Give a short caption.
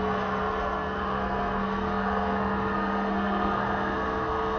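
NASCAR stock car's V8 engine running flat out, heard from inside the cockpit.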